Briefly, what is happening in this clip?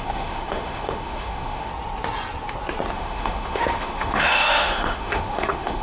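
Scattered light taps and clicks at irregular intervals over a steady faint hum.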